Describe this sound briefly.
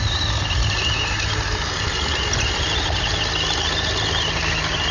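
Radio-controlled toy bulldozer running as it reverses on its tracks.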